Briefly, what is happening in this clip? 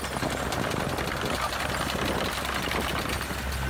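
Komatsu D20A crawler bulldozer's diesel engine running steadily under load as it pushes dirt.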